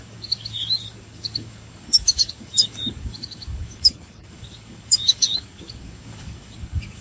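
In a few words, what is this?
songbird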